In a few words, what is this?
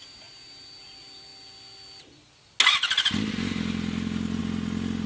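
motorcycle engine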